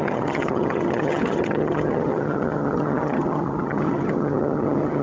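Light spinning reel cranked steadily, a continuous fine whirring of its gears as line is reeled in.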